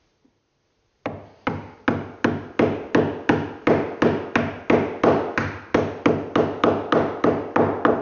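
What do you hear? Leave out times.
Mallet knocking a steel hex nut down into a counterbored hole in a maple board.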